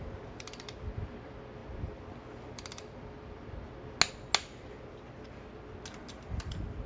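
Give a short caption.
Click-type torque wrench ratcheting and clicking on intake manifold bolts as they are tightened to spec: scattered sharp clicks.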